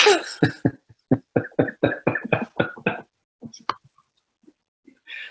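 A person laughing over a video call: a short burst, then a quick run of about a dozen 'ha' pulses, about six a second, that fades out.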